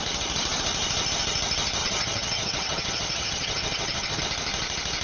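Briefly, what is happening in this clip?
Suspense soundtrack of an old film.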